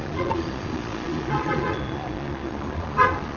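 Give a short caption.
Town street traffic: cars passing on the road, with short car-horn toots and people's voices in the background.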